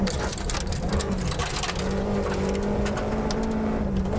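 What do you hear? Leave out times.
Volvo 242 rally car's engine revving hard, heard from inside the cabin, its pitch holding steady for stretches and dropping briefly several times as gears change.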